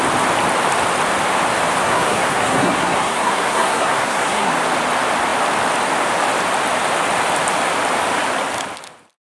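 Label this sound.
river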